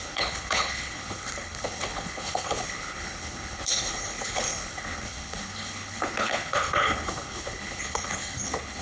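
A screwdriver driving screws into a plastic power-window switch bracket on a door trim panel: scattered small clicks and scrapes, with a quick run of sharper ticks about two-thirds of the way in.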